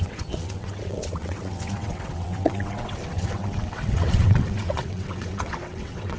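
Barefoot steps and rustling through long grass, with low rumbles of wind on the microphone, the strongest about three and a half seconds in.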